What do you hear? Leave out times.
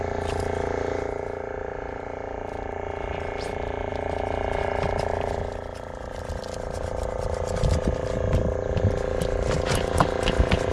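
A small engine running steadily.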